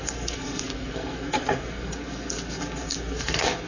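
Trading card packs and their glossy wrappers being handled: a string of small crackles and clicks, with the loudest crinkle about three and a half seconds in.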